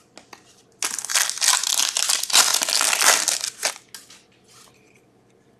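Foil wrapper of a Skybox Metal Universe hockey card pack being torn open and crinkled, starting about a second in and lasting about three seconds.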